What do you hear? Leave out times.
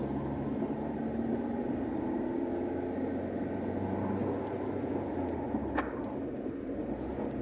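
Car engine and tyre noise on asphalt, heard from inside the cabin while driving steadily, the engine's pitch drifting slowly. A few short clicks or knocks cut through.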